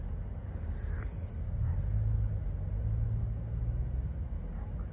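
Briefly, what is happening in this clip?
Freight train cars rolling slowly past, giving a steady low rumble.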